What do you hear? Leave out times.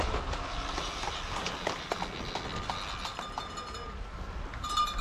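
Wind rushing over the microphone of a road bike's camera as the cyclist rides.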